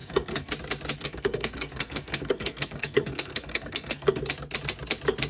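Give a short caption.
A 1935 Underwood No. 11 desktop typewriter being typed on.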